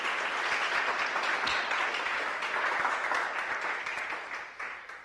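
Audience applause, a steady patter of many hands clapping in a lecture hall, dying away over the last second or so.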